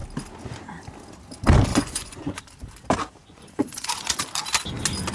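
A car's driver's door shuts with a heavy thump about one and a half seconds in, followed by clicks and a bunch of keys jangling as they are brought to the ignition.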